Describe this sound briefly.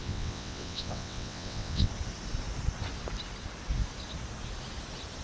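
Outdoor summer ambience: wind buffeting the microphone in irregular gusts, with a few short bird chirps and a faint steady insect drone.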